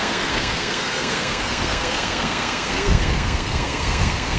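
Wind blowing across the microphone over a steady wash of pouring, lapping water. From a little past halfway the wind buffets the microphone harder in low rumbling gusts.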